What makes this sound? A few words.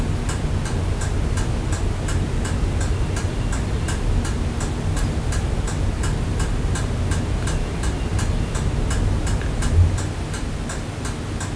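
clock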